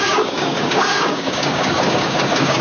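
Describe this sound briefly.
Universal Instruments Advantis AX-72 SMT pick-and-place machine running production.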